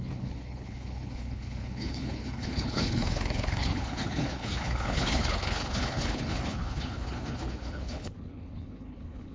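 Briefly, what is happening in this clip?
Diesel engines of a backhoe loader and tractors running at work, a steady low engine note.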